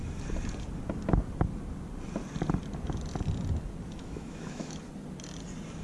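Penn spinning reel being cranked to bring in a hooked fish: a low whirring purr from the turning handle and gears, with scattered small clicks.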